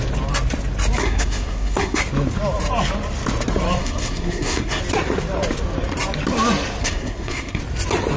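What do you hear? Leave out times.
Tennis rally on a clay court.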